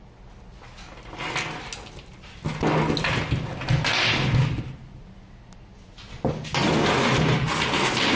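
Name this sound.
chain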